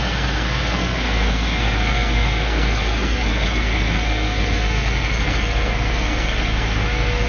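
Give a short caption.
Excavator diesel engines running steadily under load as a wheeled excavator drags a tracked excavator, stuck and tilted in a muddy ditch, out of the hole.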